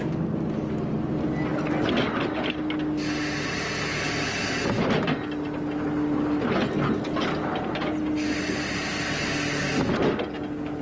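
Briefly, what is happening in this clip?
Cotton picker engine and hydraulics running steadily with a droning hum while the raised basket dumps a load of seed cotton into a module builder.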